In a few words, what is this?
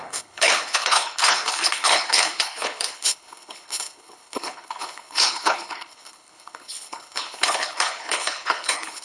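mallet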